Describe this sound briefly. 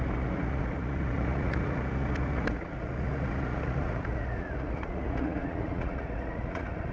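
Motorcycle on the move, with a steady engine hum under loud road and wind noise.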